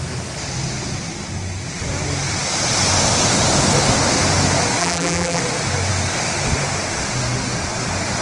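Small waves breaking and washing up on a sandy beach, growing to their loudest about three seconds in as a wave breaks, then easing off.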